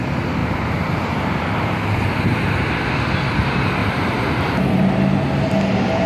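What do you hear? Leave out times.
Distant diesel freight locomotives approaching: a steady low rumble.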